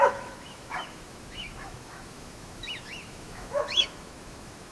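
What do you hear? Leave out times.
Cockatiels calling: many short chirps and screeching calls in irregular bursts.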